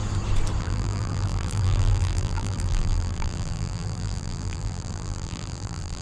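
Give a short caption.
Insects chirring steadily in high, even tones.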